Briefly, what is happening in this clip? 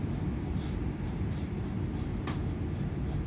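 Wooden pencil sketching on sketchbook paper: many short strokes scratching across the page, over a steady low hum.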